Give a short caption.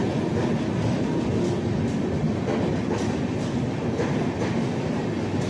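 A train running along the track, its wheels clattering over the rail joints in a steady, loud run of clicks and rumble.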